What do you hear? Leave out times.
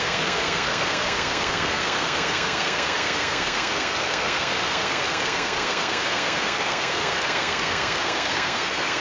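Steady, even rain falling and pattering on surfaces during a thunderstorm.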